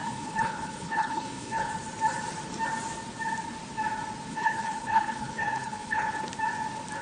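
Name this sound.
hunting horn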